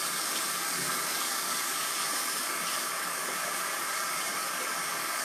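A steady hiss that does not change, with a faint soft tick about a second in and another near the end.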